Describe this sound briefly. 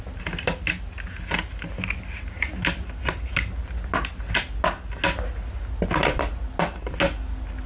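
Plastic cat flap worked by hand.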